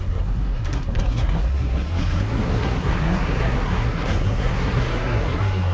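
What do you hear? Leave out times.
A 1959 GMC pickup truck's engine revving hard as the truck is driven on dirt and spun in donuts. Its pitch rises and falls over and over.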